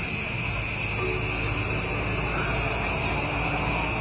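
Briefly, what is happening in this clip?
Steady outdoor insect chorus, like crickets.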